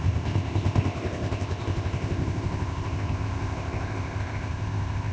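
A vehicle engine running steadily, with a fast, even pulse.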